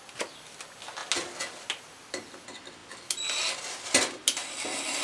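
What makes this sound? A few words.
drill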